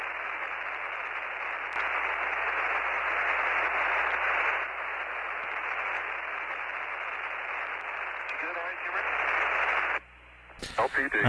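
Steady radio-channel static hiss, narrow and telephone-like, from the Apollo mission's air-to-ground audio, with a faint voice briefly surfacing near the end. It cuts off suddenly shortly before the end.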